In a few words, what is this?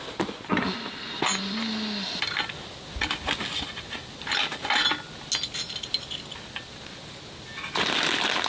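plastic bag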